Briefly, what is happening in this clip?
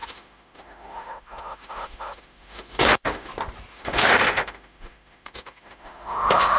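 Laying hens clucking in short, scattered calls while they crowd a trough feeder, with runs of small clicks between them.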